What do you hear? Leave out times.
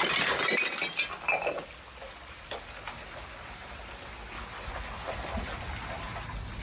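Large glass soda bottle rolling down concrete steps with a low rumble.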